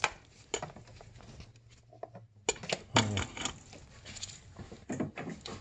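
Scattered metallic clinks and knocks from hand tools and small metal parts being handled: single sharp taps about half a second and half a second in, then clusters of clatter about two and a half seconds in and again near the end.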